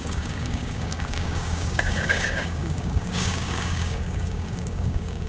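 Egg omelette sizzling in oil on a flat iron pan over a wood fire, with a metal spatula scraping the pan now and then as the omelette is cut and lifted. The sound cuts off suddenly near the end.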